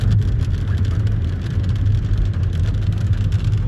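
Steady low rumble of a car driving on a wet road, heard from inside the cabin: engine and tyre noise.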